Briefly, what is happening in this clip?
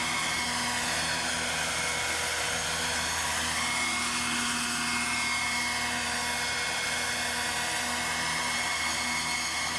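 Roban radio-controlled scale H145 helicopter hovering and slowly manoeuvring: a steady whine from its motor and rotors with a rotor whir underneath.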